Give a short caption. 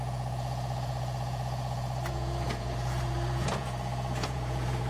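John Deere 50G compact excavator's diesel engine running steadily while it works, with a pitched whine that comes and goes as the arm and tracks move. A few sharp knocks stand out now and then.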